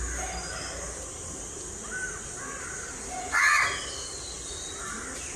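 A crow caws once, loudly and briefly, a little past halfway, over a steady high hiss and a few faint bird chirps.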